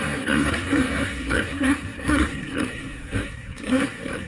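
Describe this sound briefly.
KTM 250 trail bike engine revving up and down as it is ridden along a bumpy forest trail, with frequent rattles and knocks from the bike over the bumps.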